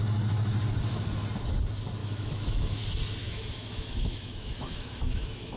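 Diesel locomotive running: a low, steady engine hum with hiss. The hum drops away about one and a half seconds in, leaving hiss and a few scattered knocks as the sound slowly fades.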